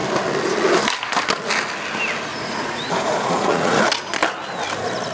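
Skateboard wheels rolling on concrete, broken by sharp wooden clacks of board pops and landings: one at the start, two about a second in and a loud one about four and a half seconds in.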